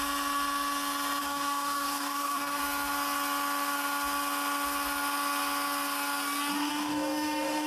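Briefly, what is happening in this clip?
CNC milling spindle with a 1 mm cutter running at speed and cutting through a stack of double-layer PCBs, making a loud, steady whine.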